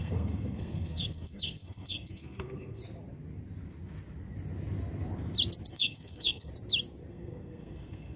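Cinereous tit (gelatik batu) singing. It gives two quick runs of high, clear notes, each note sliding down in pitch, one about half a second in and a longer one about halfway through.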